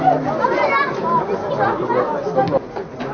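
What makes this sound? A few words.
crowd chatter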